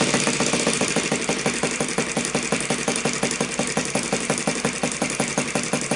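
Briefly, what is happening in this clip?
Yamada YS FZ-53 single-cylinder four-stroke glow model engine idling low, around 1,300 rpm, on an O.S. G5 glow plug kept powered, in a steady, regular run of firing pulses.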